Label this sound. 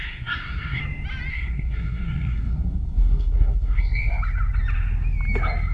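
predator call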